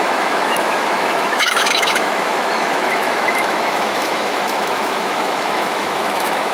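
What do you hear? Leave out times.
Steady roar of an Airbus A320 in flight heard from inside the passenger cabin: engine and airflow noise.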